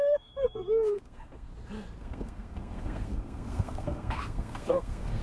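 A man's loud, drawn-out yell lasting about a second and a half, then a boat's outboard motor running up as the boat gets under way. Its low rumble grows steadily, with water and wind noise over it.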